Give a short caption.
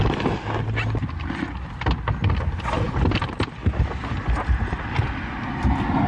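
Irregular thumps and knocks of luggage, a hard-shell suitcase and a bag, being loaded and shifted in a car's trunk.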